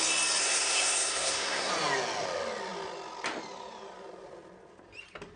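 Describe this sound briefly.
Skil MS6305-00 10-inch sliding compound miter saw cutting through a board of red oak, running loud and steady without straining.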